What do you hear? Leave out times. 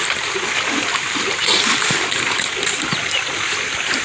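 Small open fire of dry grass and sticks crackling: a steady hiss with scattered sharp snaps.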